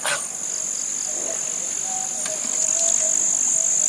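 Steady, high-pitched insect chorus, with one short burst of noise about a third of a second in.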